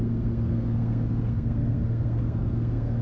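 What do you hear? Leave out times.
Propeller aircraft engine and propeller droning steadily in cruise, heard inside the cockpit, with airflow noise.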